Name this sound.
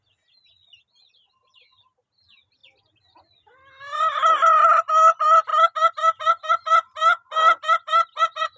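chicken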